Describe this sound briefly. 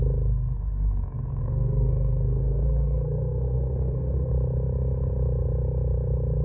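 Side-by-side UTV engine running under steady throttle on a rough dirt trail, with a low drone and its note shifting a little as the driver works the throttle.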